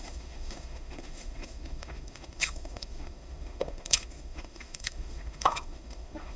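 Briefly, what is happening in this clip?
A man biting into and chewing an Angus bacon cheeseburger with lettuce and tomato: irregular short clicks of chewing all through, over a steady low hum.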